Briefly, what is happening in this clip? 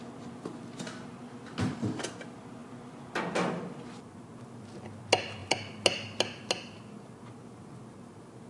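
Kitchen utensils knocking against cookware during soufflé pancake making.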